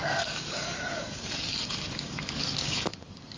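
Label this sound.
rooster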